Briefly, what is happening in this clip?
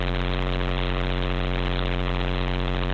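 HK-500GT electric RC helicopter in flight, heard from a camera mounted on the machine: a steady hum of motor and rotor, holding one even pitch.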